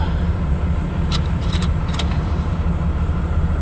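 A steady, low engine rumble, like an engine idling, runs throughout. A few light clicks come about a second in and again around two seconds in.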